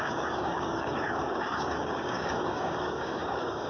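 Rottweilers play-fighting: faint, short growls and yips from the dogs over a steady background hiss.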